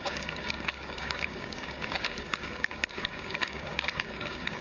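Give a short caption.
Inside a Gorenje GS 53314 W dishwasher during the wash: water jets from the rotating spray arm spatter steadily against the dishes and the camera, over a constant low hum from the wash pump.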